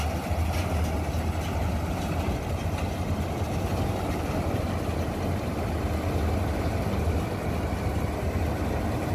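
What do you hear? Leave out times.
Mahindra combine harvester's diesel engine running steadily as it cuts and threshes wheat: a continuous low drone with the rush of the machinery over it.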